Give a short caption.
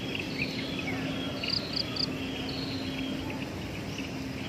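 Birds calling in the trees with an insect chorus.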